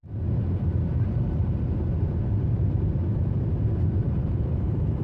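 Steady engine and airflow noise of a Boeing 737-800 airliner heard inside the cabin on the descent to land, heavy and low, with a few faint steady tones above the rush.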